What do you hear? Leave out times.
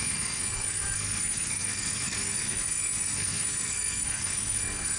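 Loud, steady machinery noise: a continuous drone with a low hum and a high, unchanging whine.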